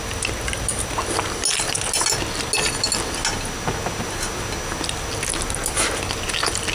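A person chewing a mouthful of oxtail stew and rice, with scattered sharp clicks of a metal fork against a ceramic plate, the loudest and busiest about two to three seconds in.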